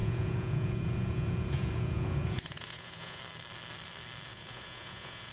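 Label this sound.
welder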